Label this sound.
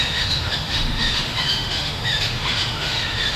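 animal calls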